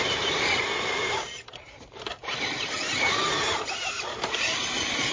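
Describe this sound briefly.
ROC Hobby Willys RC scale crawler's electric motor and gearbox whining under load as it crawls up a rocky rut.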